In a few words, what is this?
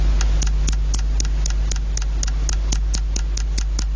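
power supply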